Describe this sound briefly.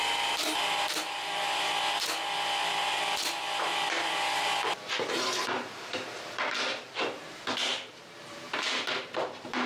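Long wooden strips handled and set down on a wooden workbench.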